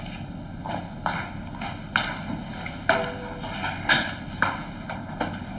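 Footsteps of a person walking, a short sharp step every half second to a second.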